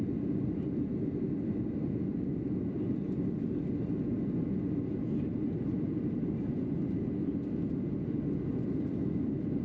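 Steady low rumble of a Boeing 737-800's CFM56-7B turbofan engines and rushing airflow, heard from inside the passenger cabin in flight, with a faint high steady tone over it.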